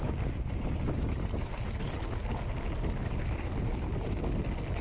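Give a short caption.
Wind rushing over the microphone of a camera on a mountain bike, with a steady low rumble from the bike rolling over the trail.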